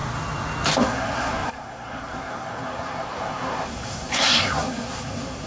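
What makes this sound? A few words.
kitten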